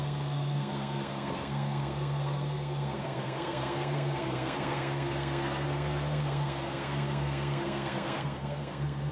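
Robot vacuum cleaner running as it cleans a rug: a steady low motor hum that wavers in strength, over an even whirring hiss.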